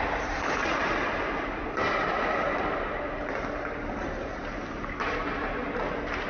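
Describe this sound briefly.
Several sharp knocks of hockey sticks and puck on the ice.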